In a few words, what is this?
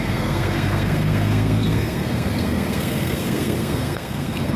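traffic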